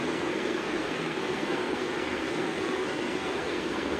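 Green peas sizzling as they fry in hot oil in a steel kadai, a steady sizzle.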